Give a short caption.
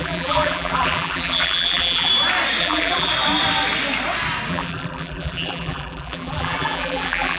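Busy gym hubbub: many overlapping voices of players and spectators, with sharp thuds of volleyballs being served, hit and bouncing on the hardwood floor.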